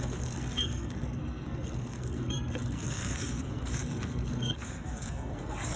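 Handheld barcode scanner beeping three times, short high beeps about two seconds apart as items are scanned, over a low steady hum and faint rustling.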